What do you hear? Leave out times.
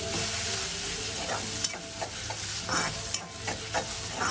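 Grated bottle gourd sizzling as it is sautéed in ghee in a metal kadai, stirred with a steel spoon that scrapes and clicks against the pan now and then.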